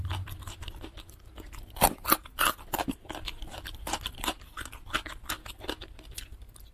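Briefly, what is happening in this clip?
Close-miked chewing of a mouthful of food, with many small crunching clicks and crackles.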